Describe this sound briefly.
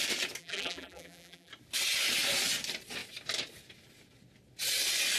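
Sheets of paper being sliced on the edge of a knife held in a sharpening-system clamp.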